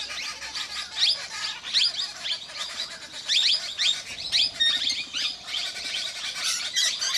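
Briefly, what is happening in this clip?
Plum-headed parakeets squabbling.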